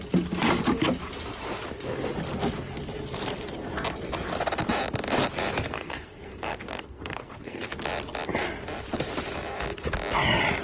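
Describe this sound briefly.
Scattered knocks, scrapes and rustles of beehive parts and gear being handled.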